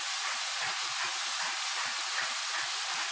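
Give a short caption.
Ground beef and turkey mince with onion and carrot sizzling in hot vegetable oil in a pan: a steady sizzle with scattered light crackles.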